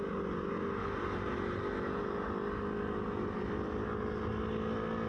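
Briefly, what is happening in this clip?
CFMOTO NK400 motorcycle engine running under way.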